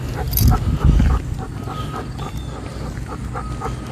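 An Airedale terrier breathing and sniffing on a leash walk, with a short louder rush of low noise about half a second in.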